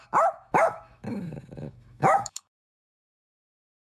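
A dog barking: three sharp barks in quick succession, a quieter, drawn-out lower call, then one more bark about two and a half seconds in.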